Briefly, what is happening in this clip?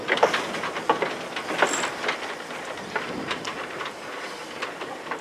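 Small metre-gauge steam tank locomotive moving slowly over station tracks.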